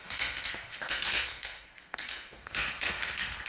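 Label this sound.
dog claws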